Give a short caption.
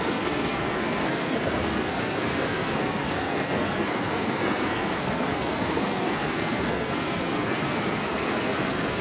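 Steady, even rush of water noise with no rise and fall of separate waves and no breaks.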